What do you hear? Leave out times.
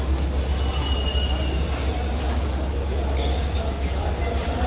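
Steady low hum of the waiting Pakistan Railways passenger train's diesel running at idle.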